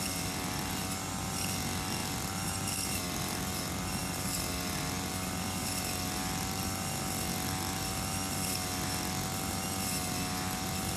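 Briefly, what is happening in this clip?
Brush cutter's small engine running steadily while cutting grass, its pitch wavering gently up and down as the cutting head swings through the grass.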